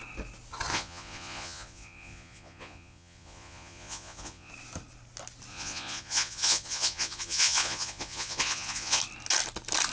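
Foil wrapper of a Topps Chrome Black baseball card pack crinkling as it is handled and then torn open, the crackling growing dense and loud in the last few seconds.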